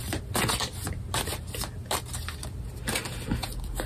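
A deck of tarot cards being shuffled by hand: faint, irregular soft clicks and rustles of cards against one another, several a second.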